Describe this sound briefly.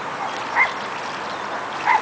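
Ducks and geese calling on the water.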